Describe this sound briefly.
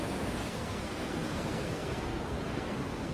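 Ocean surf.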